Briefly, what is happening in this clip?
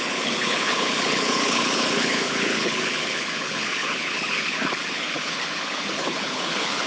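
Steady outdoor background hiss with no clear source.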